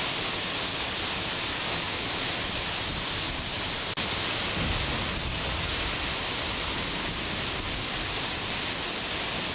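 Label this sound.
waterfall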